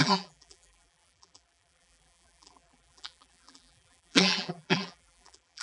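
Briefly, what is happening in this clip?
A person coughing.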